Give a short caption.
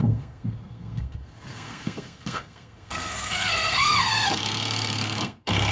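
Cordless drill driving screws into OSB wall sheathing: repeated bursts of motor whine that rise and fall in pitch with each screw, cut off abruptly again and again.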